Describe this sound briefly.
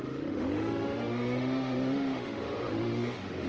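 Kawasaki KLX140RF dirt bike's single-cylinder four-stroke engine revving hard under load up a dirt hill climb. Its pitch rises and falls again and again as the throttle is worked.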